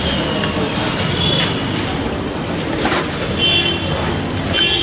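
Street traffic noise, a steady rumble, with a few light clicks and a couple of short high horn toots in the second half.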